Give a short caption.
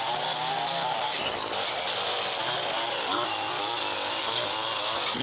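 String trimmer running steadily while cutting grass, in several short clips joined together.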